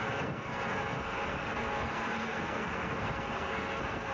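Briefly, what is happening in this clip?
Concrete pump with mixer running steadily.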